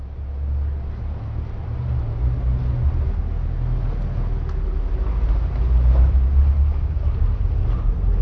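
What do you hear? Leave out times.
Road traffic through a concrete underpass: vehicles passing close by with a steady low rumble.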